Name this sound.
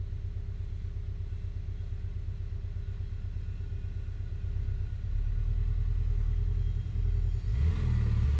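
car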